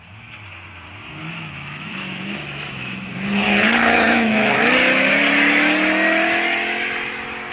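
Open-topped 4x4 off-road competition vehicle driving past at speed, its engine revving as it approaches. It is loudest about three and a half seconds in, with the rush of tyres on dirt, then the engine note drops in pitch and fades as it drives away.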